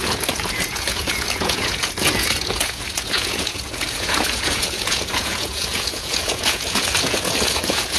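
A small child's footsteps in rubber boots on a wet gravel path, stamping through shallow puddles: an irregular run of crunches and small splashes.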